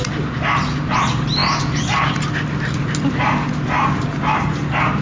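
Pembroke Welsh corgi panting close by: short breathy huffs about two a second, with a pause of about a second midway.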